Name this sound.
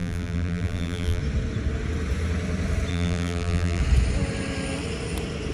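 vehicle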